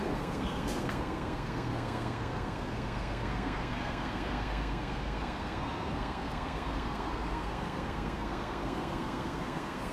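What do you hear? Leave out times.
Busy public-space ambience while walking.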